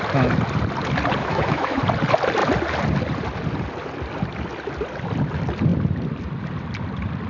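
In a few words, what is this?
river water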